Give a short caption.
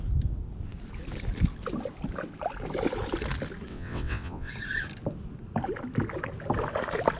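Knocks, clicks and rustles of handling in a fishing kayak as a small bass is brought aboard and dealt with.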